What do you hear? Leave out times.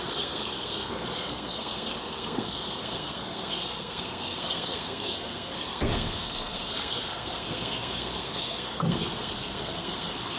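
Many small birds chirping and singing continuously in a dense chorus of short high notes.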